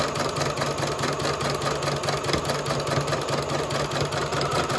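Domestic electric sewing machine stitching at a steady speed: an even motor hum under a rapid, regular clatter of needle strokes as it sews a row of long basting stitches.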